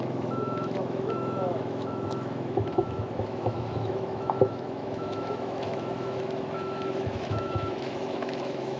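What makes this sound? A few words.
reversing vehicle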